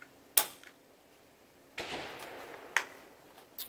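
An AR-15 rifle being put back together by hand with a .22 LR conversion kit fitted: several sharp metallic clicks, and a brief scraping slide about halfway through that fades over a second.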